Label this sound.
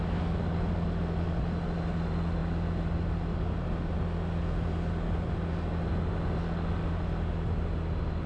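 vehicle engine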